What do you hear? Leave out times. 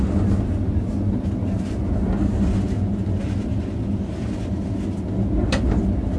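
Moving passenger train heard from inside a compartment coach.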